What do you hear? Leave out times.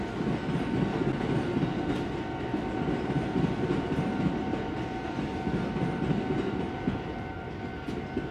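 Hokuriku Shinkansen trains moving through the station: the rumble of wheels on rail as one train pulls away and another comes in on the next track.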